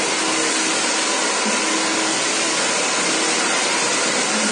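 Handheld hair dryer blowing steadily: a loud, even rush of air with a faint steady motor whine under it.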